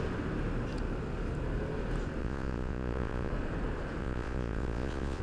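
Steady wind rush and road noise from riding a Yamaha NMAX 155 scooter at road speed, strongest in the low end.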